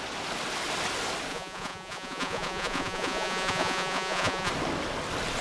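Steady rushing noise like ocean surf, swelling slowly and growing louder.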